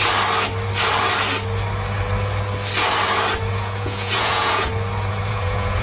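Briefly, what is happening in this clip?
Siemens Synchropower vacuum cleaner running steadily with a constant motor whine, its suction hiss swelling loudly several times as the wand nozzle sucks at and drags a fluffy fur tail across a tiled floor.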